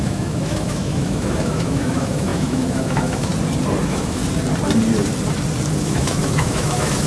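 Skewered kebab meat sizzling over a charcoal grill: a steady hiss with scattered small crackles.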